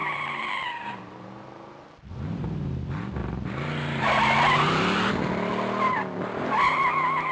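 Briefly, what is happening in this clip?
A car's tyres squealing in a skid while its engine revs and pitches up and down.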